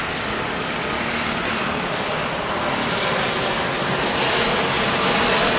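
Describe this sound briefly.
Airbus A330-300 jet engines on a landing: a steady rushing jet noise with a faint whine.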